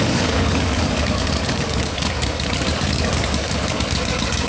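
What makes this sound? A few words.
engine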